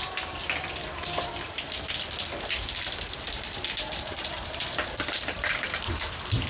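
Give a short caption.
Rain pouring down, heard from under a covered patio.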